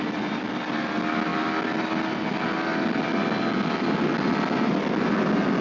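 Yamaha R15 V3's single-cylinder engine accelerating at highway speed, its note rising slowly, with wind and road rush over it; it gets a little louder in the second half.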